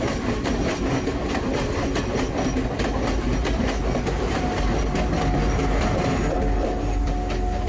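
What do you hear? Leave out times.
Diesel multiple-unit passenger train passing close by, its wheels clicking rhythmically over the rail joints above a deep, steady rumble.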